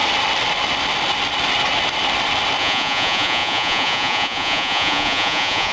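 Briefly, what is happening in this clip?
Ryobi P545 18-volt lithium-battery chainsaw with a 10-inch bar cutting through a small log.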